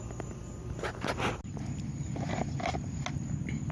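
Outdoor ambience with a steady high insect drone in the background, broken by a few soft clicks and knocks about a second in and again near the end.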